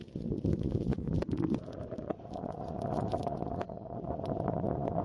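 Strong near-gale wind buffeting the microphone aboard a heeling sailboat, a loud low rumble, with spray splashing over the camera and a run of sharp ticks and knocks at the start. From about two seconds in a steady tone sits over the wind rumble.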